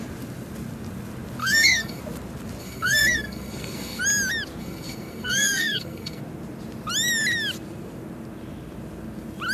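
Newborn kitten mewing: six short, high-pitched cries, each rising then falling, one every second or two, over a low steady background noise.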